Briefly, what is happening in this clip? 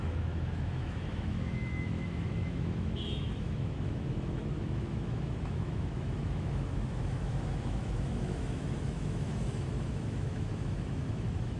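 Steady low rumble of travel in a moving road vehicle, with wind on the microphone.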